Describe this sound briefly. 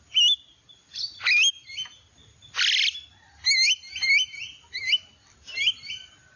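Javan myna (jalak kebo) calling without pause.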